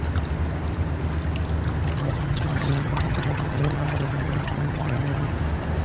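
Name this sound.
barge engine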